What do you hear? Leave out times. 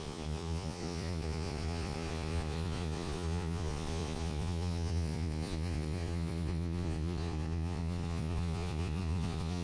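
Vehicles in a slow procession passing close by, with engine and tyre noise from police SUVs and a car.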